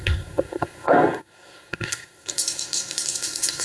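Dice rattling quickly in a cupped hand over the last second and a half, before a roll. About a second in there is a single sharp knock, and a few light ticks at the start.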